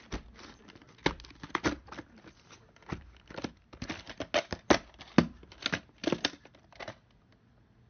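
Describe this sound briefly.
Plastic VHS clamshell case being handled by hand.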